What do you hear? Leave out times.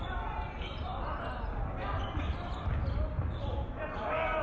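A basketball being dribbled on a hardwood court during a game, the bounces repeating over the chatter of players and spectators echoing in the gym.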